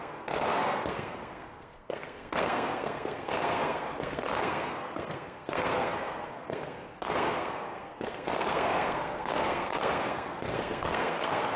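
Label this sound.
fireworks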